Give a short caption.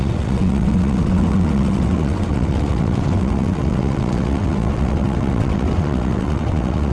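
A 1967 Alvis TF21's straight-six engine running steadily while the car is driven, heard from inside the cabin with road noise.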